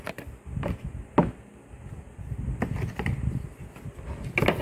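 Cardboard phone packaging being handled: a paper insert and a box lid lifted and set down, giving a series of light knocks and rustles, the sharpest about one and a half seconds in and a small cluster near the end.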